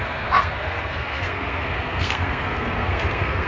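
Distant jet aircraft engines running, a steady rush with a low rumble underneath that grows a little louder over the last couple of seconds. A brief high squeak sounds about half a second in.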